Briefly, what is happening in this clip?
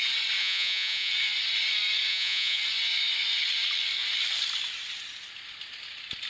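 Chainsaw running from a horror film's soundtrack, a loud rattling clatter whose pitch wavers up and down.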